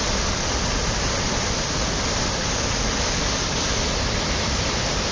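Large waterfall crashing into its plunge pool close by: a loud, steady rush of water.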